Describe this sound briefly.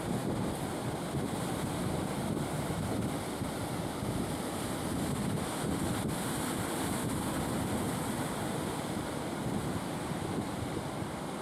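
Surf breaking and washing onto the beach, with wind buffeting the microphone.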